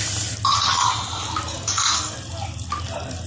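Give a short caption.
Broth of a beef rib and vegetable soup sloshing and splashing as it is stirred and scooped with a plastic ladle in a pan.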